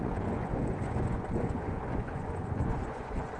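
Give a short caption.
Wind buffeting the microphone of an action camera on a moving bicycle, a steady low rumble and rush.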